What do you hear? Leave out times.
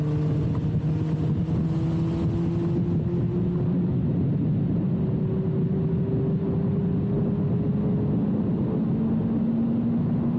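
2006 Suzuki GSX-R1000's inline-four engine running through a full carbon/titanium Yoshimura exhaust, heard from on the bike while riding.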